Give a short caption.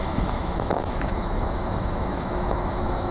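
Outdoor ambience: a steady high insect drone.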